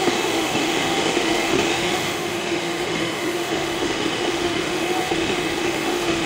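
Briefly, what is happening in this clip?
Pet grooming stand dryer blowing steadily on low, a constant rush of air with a faint steady hum.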